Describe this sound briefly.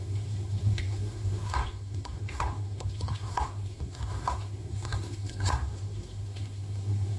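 Kitchen knife slicing leaves on a cutting board: sharp taps in irregular runs of several quick strokes, with short pauses between runs. Behind them, tempe frying in hot oil gives a steady sizzle.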